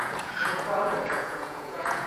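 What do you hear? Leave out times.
Table tennis rally.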